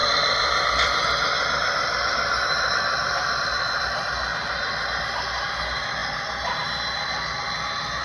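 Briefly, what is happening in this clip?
Model train running along the track: a steady whirring rail noise from the wheels and motor of a Santa Fe FP45 model locomotive and its passenger cars, slowly fading as the train runs into the tunnel.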